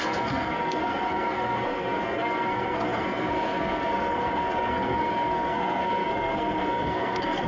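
Propane-torch forge burner running with a steady hiss and a faint constant whine, after two light clinks near the start.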